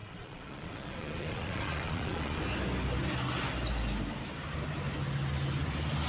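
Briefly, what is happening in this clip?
Isuzu Panther 2.5 four-cylinder diesel engine running, heard inside the cabin.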